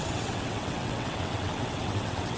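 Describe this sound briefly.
Steady rushing of water from a small waterfall pouring over a stone weir.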